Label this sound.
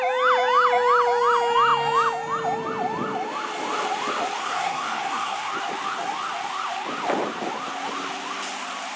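siren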